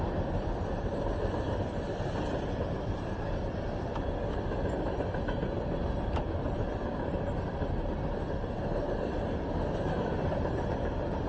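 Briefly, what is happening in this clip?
Loaded coal hopper cars of a freight train rolling steadily past, a continuous rumble of steel wheels on the rails.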